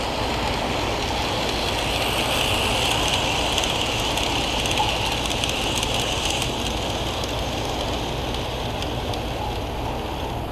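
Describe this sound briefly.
Model train running on the layout track: a steady rolling noise that grows louder.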